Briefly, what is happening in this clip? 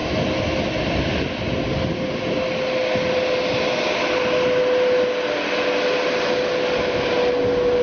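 Airbus A330neo's Rolls-Royce Trent 7000 turbofan engines running at low thrust as the airliner taxis on the runway: a steady jet whine over a broad rumble.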